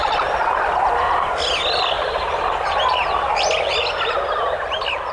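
Tropical nature ambience: many birds chirping and calling over a dense chorus of frogs, slowly fading out.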